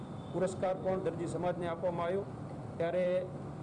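A man speaking into interview microphones, in short phrases with a brief pause about two and a half seconds in.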